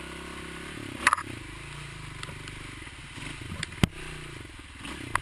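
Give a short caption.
Dirt bike engine revving up and down again and again as it is ridden along a rough trail, with several sharp knocks and some clatter from the bike over bumps.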